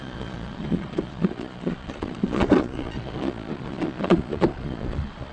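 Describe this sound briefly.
Irregular hollow plastic knocks and clacks as a large RC car's body shell is handled and pressed down onto its chassis by hand, over a steady low background rumble.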